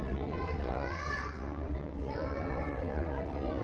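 Children's voices and crowd chatter, including a high rising-and-falling child's cry about a second in, over a steady low hum.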